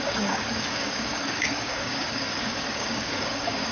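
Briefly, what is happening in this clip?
Insects, crickets or similar, trilling in a steady, high-pitched chorus that never pauses.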